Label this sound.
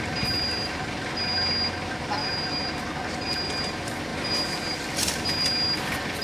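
forklift beeper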